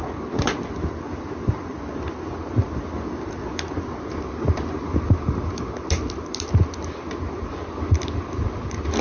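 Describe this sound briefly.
Plastic shrink-wrap on a Blu-ray case being picked at and torn off: scattered clicks and taps.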